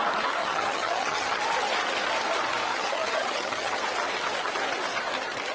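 Studio audience applauding after a punchline, the clapping slowly easing off.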